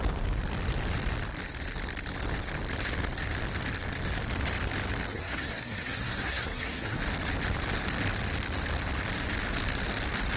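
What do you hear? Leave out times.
Onboard sound of a radio-controlled model Cessna Corvalis. Steady rushing air and motor noise come first in low flight.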